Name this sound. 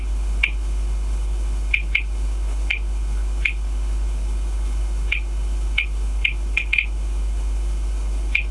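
radiation meter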